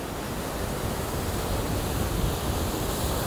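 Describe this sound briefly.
Surf.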